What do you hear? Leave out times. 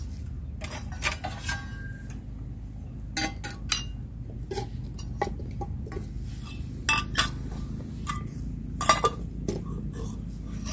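Khichdi being served onto plates: a spoon scraping and clinking against the dishes in scattered light, irregular clinks, some with a brief ring.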